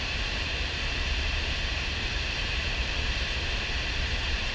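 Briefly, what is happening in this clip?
Steady rushing roar of high-flow river water spilling over a diversion dam's spillway and churning into whitewater below.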